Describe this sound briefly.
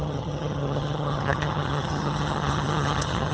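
Steady engine drone: a constant low hum under a broad rushing noise, with no change in pitch.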